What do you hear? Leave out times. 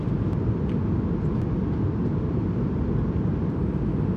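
Passenger jet cabin noise: the engines and airflow heard from inside the cabin as a steady, loud, low rush, with a few faint clicks.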